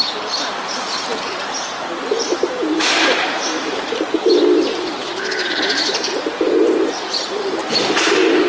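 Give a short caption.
Feral rock pigeons cooing again and again in low calls, many of them falling in pitch, over steady high chirping of small birds.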